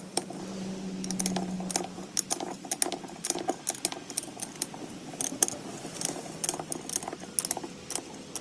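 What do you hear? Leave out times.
Many irregular small metallic clicks and clinks as a 3/4-inch open-end wrench is worked in short strokes on the nut of a pilot bearing puller, drawing a spindle bearing out of a Dana 44 spindle.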